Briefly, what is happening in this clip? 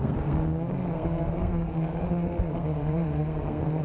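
Blade 350 QX3 quadcopter's brushless motors and propellers humming steadily in flight, heard close up from the camera mounted on the drone.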